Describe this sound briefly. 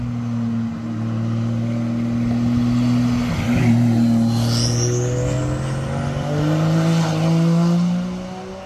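Motorcycle engines as bikes ride one after another through a tight hairpin bend, in short sections that end in abrupt cuts. In the longest section the engine note falls as the bike slows into the bend.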